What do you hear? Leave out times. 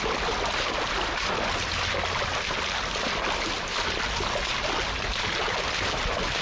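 Shallow creek water splashing and sloshing, a run of many small splashes one after another, from wading and scooping for fish in the water.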